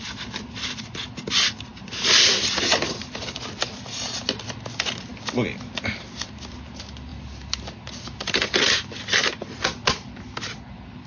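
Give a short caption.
A paper CD booklet being handled and its pages turned, in several short rustles.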